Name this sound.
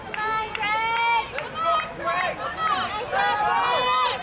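spectators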